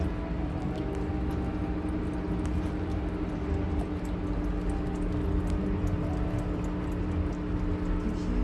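Cat lapping water from the surface of a turtle tank: a quick run of small wet clicks over the steady hum of the aquarium's filter equipment.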